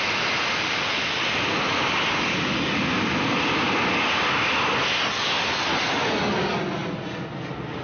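A bang fai, a large black-powder festival rocket, launching: a loud, steady rushing roar from its burning motor, with a falling sweep in pitch about five and a half seconds in as it climbs away, after which it grows quieter.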